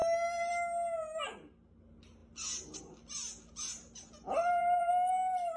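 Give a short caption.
A small dog with a squeaky chew toy in its mouth.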